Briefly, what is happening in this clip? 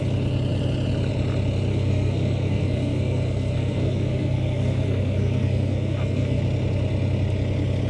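A steady low engine hum, like a motor idling, runs throughout without change.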